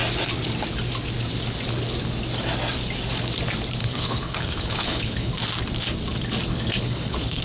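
Black-throated monitor lizard crawling over dry leaf litter, twigs and pebbles, its feet and claws making scattered crackles and scrapes that come more often near the end.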